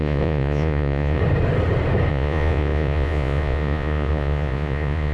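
Boeing 757-300 airliner's jet engines on landing approach, heard as a steady rumble with a faint high whine.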